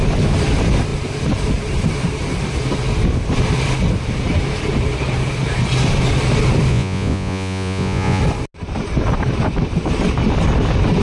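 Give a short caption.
Passenger train running at speed, heard from an open coach doorway: a steady loud rumble of the wheels on the rails with rushing air.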